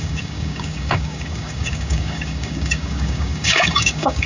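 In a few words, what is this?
fishing gear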